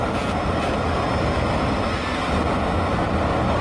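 Loud, steady engine roar from a motorsport vehicle, with no breaks or changes.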